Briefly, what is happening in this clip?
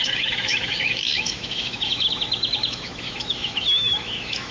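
Several birds calling at once: a busy chorus of short high chirps, rapid trills and a repeated short whistled note, overlapping and continuing throughout.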